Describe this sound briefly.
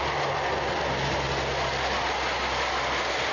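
Lockheed C-130 Hercules's four turboprop engines running as the aircraft rolls along the runway.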